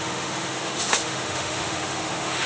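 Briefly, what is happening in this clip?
An engine runs steadily under the roofing work, with clusters of sharp clacks as pneumatic roofing nailers fire.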